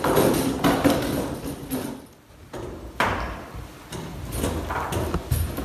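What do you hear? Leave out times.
Footsteps on a hard church floor, with a few separate knocks as people walk along the pews.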